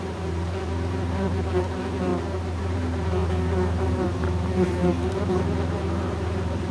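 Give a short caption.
Wasps buzzing close by, several wing hums overlapping and wavering in pitch.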